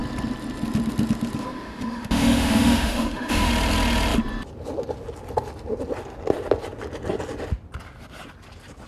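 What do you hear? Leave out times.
Shoe-workshop sounds.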